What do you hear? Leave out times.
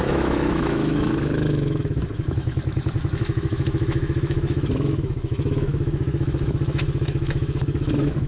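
ATV engine running under load on a steep, rough dirt trail, its pitch rising and falling with the throttle.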